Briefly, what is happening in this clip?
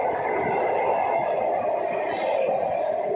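Railway train passing close by.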